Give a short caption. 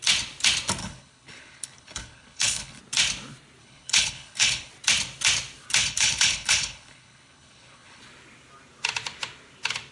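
1964 Olympia De Luxe manual portable typewriter being typed one-handed: sharp single keystrokes in slow, uneven runs with pauses between them.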